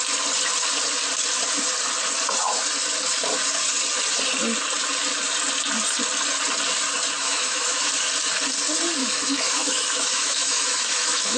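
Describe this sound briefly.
Chicken pieces sizzling in a nonstick frying pan as they are sautéed and stirred with a spatula, the spatula scraping and clicking against the pan.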